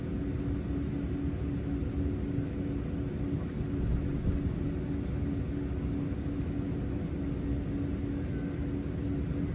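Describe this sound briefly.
Cabin noise of a Boeing 767-300ER taxiing, heard from a seat over the wing: a steady low rumble under a droning hum of several steady tones.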